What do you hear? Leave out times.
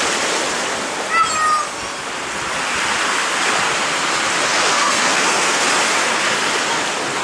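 Sea surf washing in at the water's edge.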